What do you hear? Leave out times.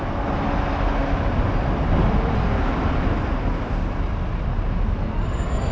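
City street sound of traffic rumbling past, with a bus and people talking nearby.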